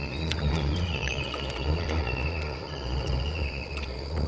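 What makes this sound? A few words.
insects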